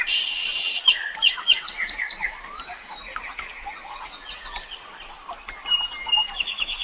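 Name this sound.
birds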